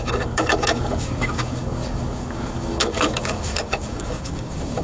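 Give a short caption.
Irregular metal clicks and taps of a flare-nut wrench working a brake line nut loose at the brake backing plate.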